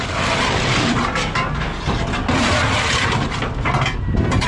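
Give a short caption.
Metal shovels scraping across a steel truck bed and scooping split coconut halves, with the hard shells clattering and knocking together irregularly.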